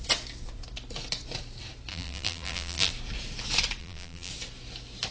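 Clear protective plastic film being peeled off the back of an iPad Pro: faint crinkling and rustling with a few light clicks of the film and fingers against the tablet.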